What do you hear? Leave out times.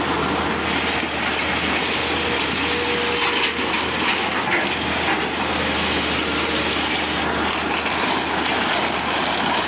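Hydraulic excavators working a demolition heap: a steady diesel engine drone under continual crunching, cracking and clattering of brick and timber debris being broken and dragged.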